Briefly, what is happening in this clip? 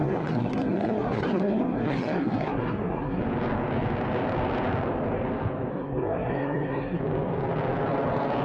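F-22 Raptor's twin Pratt & Whitney F119 turbofan jet engines roaring steadily overhead.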